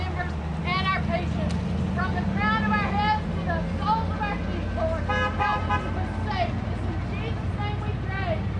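Several people's voices, overlapping and not clearly worded, over a steady low hum of road traffic, with a short horn-like tone about halfway through.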